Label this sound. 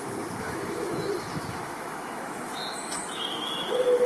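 pigeon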